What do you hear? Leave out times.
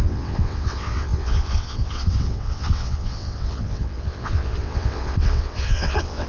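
Wind buffeting the microphone: a gusting low rumble that rises and falls throughout.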